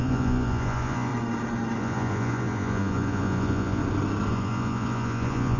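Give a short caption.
Racing kart engine heard on board during a lap, running hard with its pitch climbing and falling as the kart speeds up and slows for corners.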